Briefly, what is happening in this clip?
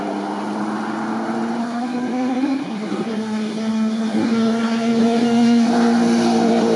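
An engine passing by.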